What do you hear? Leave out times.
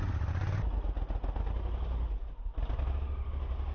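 Dirt bike engine running on a trail ride, loud and steady throughout.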